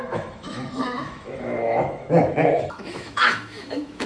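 Pillow-fight sounds played in slow motion: slowed-down, deep-pitched voices and pillow hits. About three seconds in, the sound switches back to normal speed, with quick, sharp swishes and hits.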